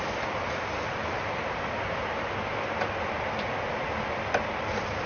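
Steady rush of air noise on an Airbus A330 flight deck at cruise, with a few sharp clicks from the MCDU keypad's keys being pressed, the loudest about four and a half seconds in.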